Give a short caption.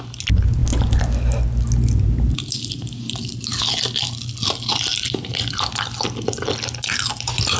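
Close-miked crunching and chewing of sauce-glazed fried chicken, bite after bite.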